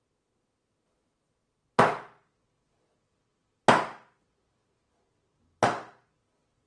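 A 6-inch round metal cake tin with a removable bottom, full of chocolate batter, tapped down hard on a wooden tabletop three times, about two seconds apart, each knock ringing briefly. This is done to knock air bubbles out of the batter before baking.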